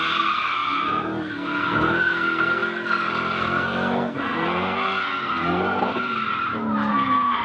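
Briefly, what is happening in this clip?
A car drifting: its tyres screech in one long, unbroken squeal while the engine revs rise and fall again and again.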